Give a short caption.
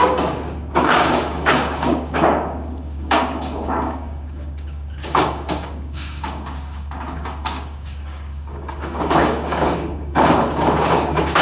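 Portable sheet-metal brake worked by hand to bend aluminium trim coil: clusters of sharp metal clanks and rattles as the clamp and bending leaf are swung and the thin sheet is handled. There are three main spells of clanking with quieter pauses between, over a steady low hum.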